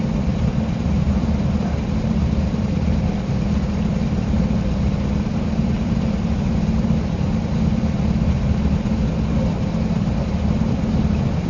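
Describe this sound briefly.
A vehicle engine idling steadily, a low even rumble.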